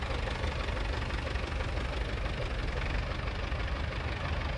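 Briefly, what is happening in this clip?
The 2.3-litre four-cylinder diesel engine of a 1968 International Harvester B275 tractor running steadily.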